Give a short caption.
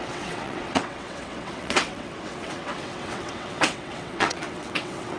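Knocks and thumps from two cats wrestling and jumping about on a sheet-covered sofa: about eight sharp, short knocks at irregular intervals over a steady background hiss.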